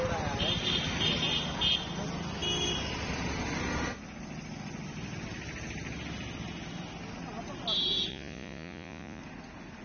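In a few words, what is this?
traffic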